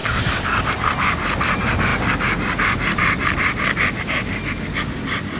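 American Bully dog panting fast, about four or five quick breaths a second, stopping near the end.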